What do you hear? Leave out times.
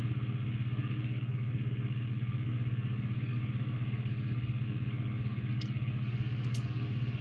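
A steady low machine hum, like a motor or fan running, with a stack of even tones.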